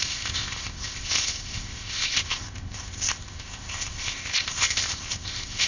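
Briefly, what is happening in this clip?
Dry, unsoaked floral foam crushed and crumbled by hand.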